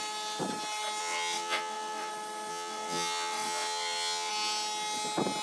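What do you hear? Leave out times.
Pine boards knocking and sliding against each other and the wooden workbench as they are laid edge to edge across pipe clamps, with several separate knocks spread through.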